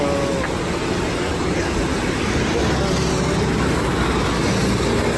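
A car approaching on the road, its low rumble growing louder over the second half, over a steady rush of river rapids.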